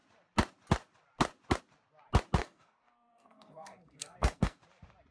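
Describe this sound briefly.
Semi-automatic pistol fired rapidly, mostly in quick pairs of shots, about sixteen shots in all.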